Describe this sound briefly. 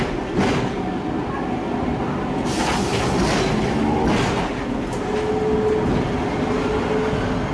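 Hong Kong double-decker tram running along its street track, heard from inside the car: a continuous rumble and rattle, with a few sharp clacks as the wheels cross rail joints.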